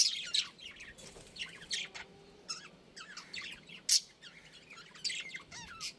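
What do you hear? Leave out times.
Budgerigars chirping and chattering without a break: many short, quick, overlapping chirps.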